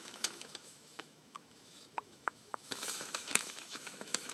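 Long paper store receipt rustling and crinkling faintly as it is handled and pulled through the fingers, with scattered light ticks.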